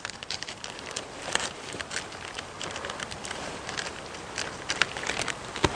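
Kitchen scissors snipping along the edge of a plastic zip-top bag, with the plastic crinkling: a run of small, irregular snips and crackles.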